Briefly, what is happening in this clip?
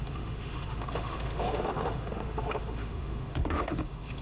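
Drip coffee maker and its glass carafe: coffee gurgles and is poured into a mug in several spells, with two sharp clunks as the carafe is handled, over a steady low hum.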